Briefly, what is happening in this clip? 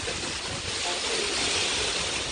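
Wind buffeting the phone's microphone: a steady rumble and hiss that rises and falls slightly.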